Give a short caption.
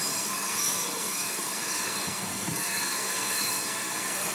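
Twin rear-mounted jet engines of a regional airliner running at taxi power as it taxis.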